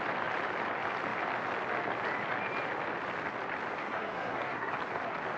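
Large convention crowd applauding, a dense, steady clapping that holds at an even level.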